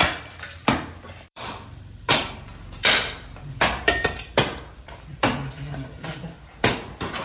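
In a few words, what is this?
hand tool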